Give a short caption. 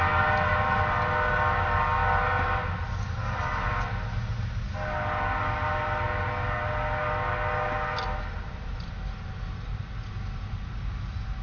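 BNSF intermodal train's air horn sounding in blasts, long, long, short, long, the pattern of a grade-crossing signal.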